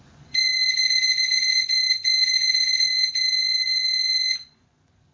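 Continuity beeper of an Infurider YF-36K multimeter sounding with the test leads shorted. It is a loud, steady, high-pitched tone that starts about half a second in, drops out briefly a few times, and cuts off about four and a half seconds in.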